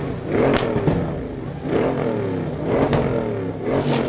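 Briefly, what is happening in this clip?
BMW M6 Gran Coupé's twin-turbo V8 through a custom Eisenmann exhaust.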